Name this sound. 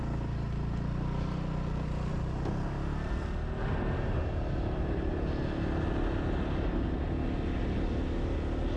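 motorcycle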